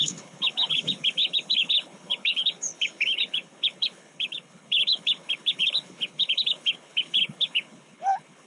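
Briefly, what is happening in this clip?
Newly hatched mallard ducklings peeping from under the brooding hen.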